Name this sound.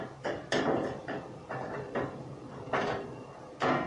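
knocking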